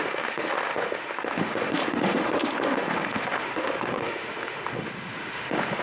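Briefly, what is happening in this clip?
Aerial fireworks going off in a dense, rapid crackle.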